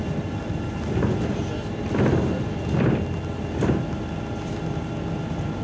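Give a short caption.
MAZ 203 city bus heard from inside while driving.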